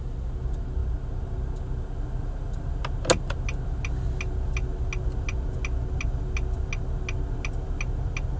Sound effects > Vehicles
Driving down the road and needing to switch lanes.